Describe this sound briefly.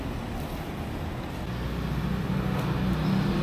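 Street traffic.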